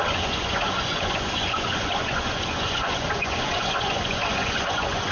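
Canoe paddles dipping and pulling through the water, with scattered small splashes and drips over a steady trickle of water along the hull.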